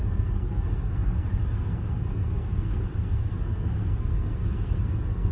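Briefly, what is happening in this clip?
Steady low rumble of ship's engine-room machinery, unchanging, with no distinct knocks or clicks.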